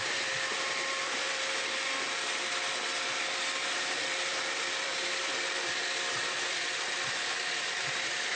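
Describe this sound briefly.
iRobot Roomba 694 robot vacuum running over rough outdoor concrete and asphalt: the steady whir of its vacuum motor and brushes, with several steady whining tones.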